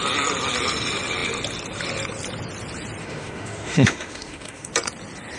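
A single loud, dull knock about three and a half seconds in, followed by a few sharp, light clicks from a fishing rod and reel being handled.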